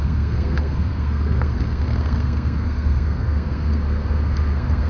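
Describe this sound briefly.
Steady low rumble, with a few faint short clicks scattered through it.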